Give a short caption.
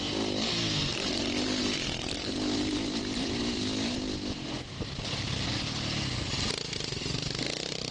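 2011 KTM 450SX four-stroke single-cylinder motocross engine being ridden hard, its revs rising and falling again and again with the throttle. A loud rush of noise runs over it throughout.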